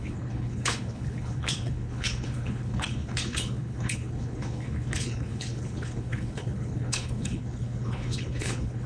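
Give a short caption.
Eating sounds.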